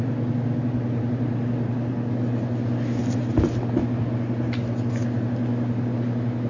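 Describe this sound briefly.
A steady low electrical hum.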